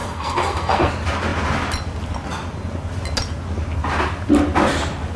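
Eating sounds: a man chewing steamed skate, with short irregular clicks of metal chopsticks against a small bowl, over a low steady hum.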